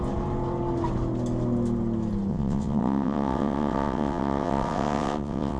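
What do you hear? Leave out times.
Ford SVT Contour's 2.5-litre V6, heard from inside the cabin on an autocross run.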